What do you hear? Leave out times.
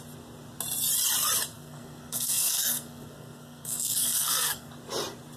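Mercer nakiri blade in X30Cr13 steel drawn edge-trailing across a wet 320-grit Shapton Pro whetstone with very light pressure. Each stroke gives a short rasping hiss, about a dozen strokes at a steady pace. These are finishing passes on a soft stone that sheds a lot of abrasive, taken to clean up the burr.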